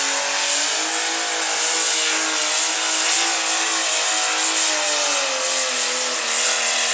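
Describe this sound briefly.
Naturally aspirated pulling tractor's engine at full throttle under load through a pull.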